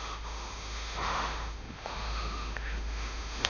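A person snoring, slow breaths swelling and fading a couple of times, over a steady low hum.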